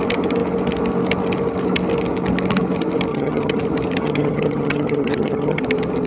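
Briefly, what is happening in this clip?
Motorcycle engine running steadily while riding at road speed in heavy rain.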